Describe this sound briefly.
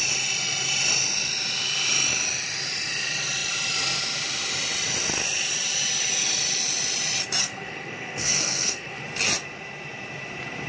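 Steel sickle blade pressed against a spinning belt-driven grinding wheel: a steady gritty grinding noise over the hum of the wheel.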